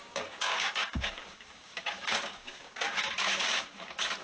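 Clattering and knocking of hard objects being handled, with a dull thump about a second in and a stretch of hissing noise around three seconds in.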